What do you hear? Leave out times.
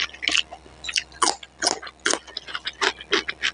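Close-miked eating of spicy noodles: wet chewing and mouth clicks throughout, with several louder slurps as strands of noodles are sucked in.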